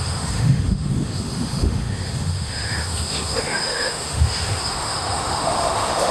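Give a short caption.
Insects chirping steadily in the background.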